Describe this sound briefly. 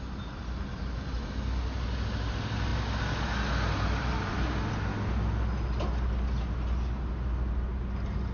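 City street traffic.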